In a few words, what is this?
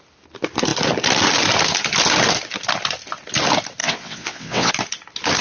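chip bag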